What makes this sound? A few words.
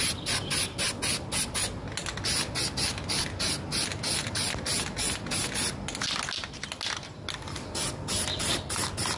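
spray can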